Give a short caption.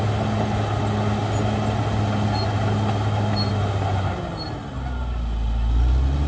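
Cat D6R XL bulldozer's diesel engine running steadily under work.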